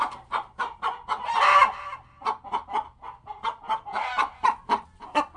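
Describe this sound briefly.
Domestic chickens clucking in quick, dense runs of short calls, with a few louder squawks.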